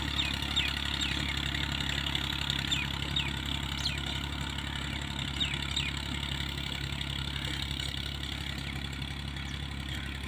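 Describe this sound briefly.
Tractor diesel engine running steadily while working a rotavator, growing gradually quieter.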